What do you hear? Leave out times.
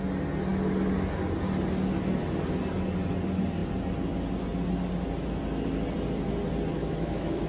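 A steady low machine hum with a constant drone.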